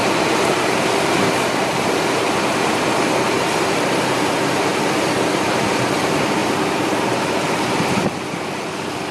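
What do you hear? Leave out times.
Deutz-Fahr Agrotron TTV 610 tractor's six-cylinder diesel working steadily under load, driving a Celli rotary tiller through dry stubble and soil.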